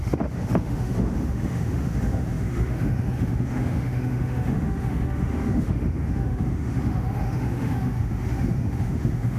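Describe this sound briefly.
The twin Allison V-1710 V12 engines of a Lockheed P-38 Lightning running steadily.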